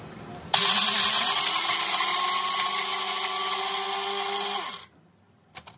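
Small single-jar blender motor grinding roasted makhana (fox nuts), almonds and cashews into powder. The motor spins up with a rising tone about a second in, runs steadily for about four seconds, then winds down and stops, followed by a couple of light clicks near the end.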